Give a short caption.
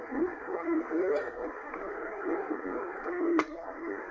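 Australian marine weather broadcast from station VMC: a voice reading over steady static, received in upper sideband on 12365 kHz shortwave and heard through a Tecsun PL-990X radio's speaker. The audio is narrow and thin.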